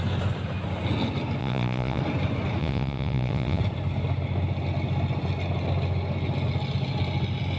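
Diesel engine of a New Holland 1545 combine harvester running steadily as the machine drives along a road, a deep, loud engine note with a fast even pulse.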